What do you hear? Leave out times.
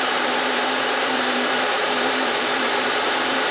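Milling machine spindle running steadily through a Volstro rotary milling head.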